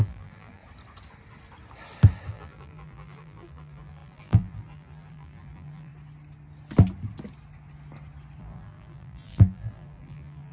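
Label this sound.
sledgehammer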